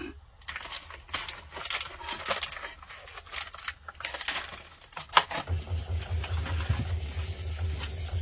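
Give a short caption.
Scattered knocks and plastic rustling as a package of meat is handled.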